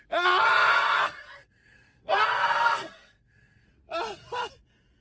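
A person screaming: two long, loud cries of about a second each, then two short cries near the end.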